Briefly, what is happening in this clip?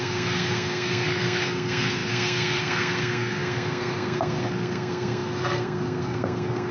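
Beaten egg and bread frying on a flat-top griddle, sizzling steadily, with a metal spatula now and then clicking and scraping on the plate. A steady low hum runs underneath.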